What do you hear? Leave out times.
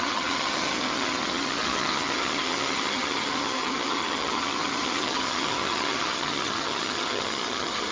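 Vorwerk Kobold VR200 robot vacuum cleaner running as it drives across a hard floor: a steady whooshing suction noise with a faint whine.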